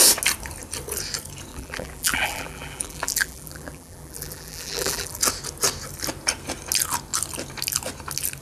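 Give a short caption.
Close-miked biting and chewing of a grilled pork barbecue skewer with green vegetable pieces.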